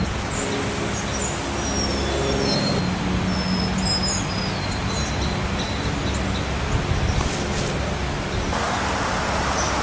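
Small birds chirping and whistling, short high calls and sliding notes, over steady outdoor background noise with a low hum.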